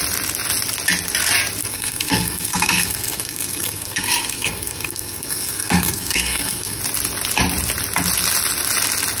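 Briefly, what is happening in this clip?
Egg frying in hot oil in a pan, sizzling steadily as it starts to take light colour. A spatula scrapes and taps against the pan now and then while the egg is broken up and turned.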